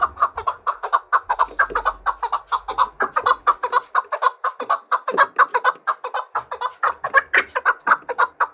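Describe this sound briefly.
Male chukar partridge singing its challenge call: a long run of rapid, repeated chuck notes.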